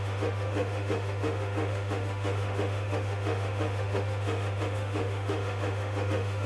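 Chaff cutter (fodder chopping machine) running steadily: a loud even hum with a fast, regular rhythmic beat.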